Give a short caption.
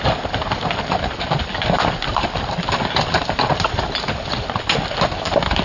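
Hooves of a pack train of horses and pack animals walking over a rocky trail, many irregular clops and knocks as shod hooves strike stone and packed dirt.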